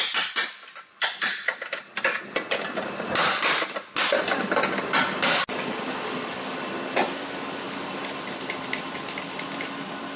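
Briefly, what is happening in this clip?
A hand-held power tool works the sheet-metal front structure of a crash-damaged car.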